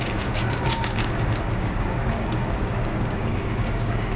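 Mutton and potato curry boiling in a pan, the bubbles popping in a quick run of sharp clicks for about the first second, then a steady bubbling.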